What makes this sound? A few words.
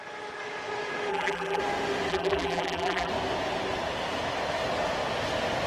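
freight train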